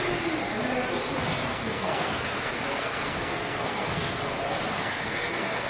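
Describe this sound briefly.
Electric RC off-road buggies of the 13.5-turn brushless class running on an indoor dirt track.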